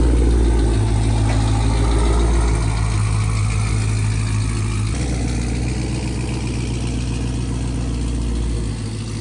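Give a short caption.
Dodge Challenger R/T's supercharged, cammed 5.7-litre Hemi V8 running in several short cut clips: a deep idle with a rhythmic, uneven beat and a few revs.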